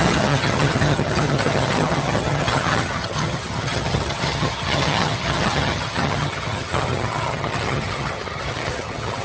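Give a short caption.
A loaded plastic sled being dragged and sliding over snow: a continuous scraping hiss with many small crunches.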